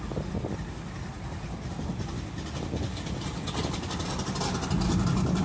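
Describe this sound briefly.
Engines of classic cars and pickup trucks rumbling as they drive slowly past one after another.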